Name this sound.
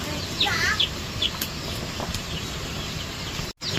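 chicken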